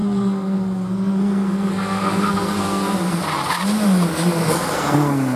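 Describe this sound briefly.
Opel Astra slalom car's engine revving hard, its pitch climbing and dropping again and again with gear changes and lifts through the cones. At times the tyres squeal.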